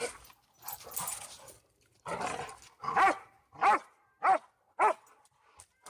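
A dog gives four sharp warning barks about two-thirds of a second apart, just after a harsh, noisy outburst, at another dog crowding it.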